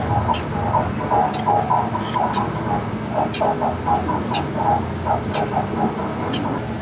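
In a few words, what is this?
clock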